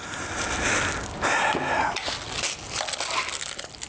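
Plastic packaging being handled: a small clear plastic bag crinkling, with scattered clicks and scrapes as small parts and cables are moved about. The rustle is loudest for about a second, starting about a second in.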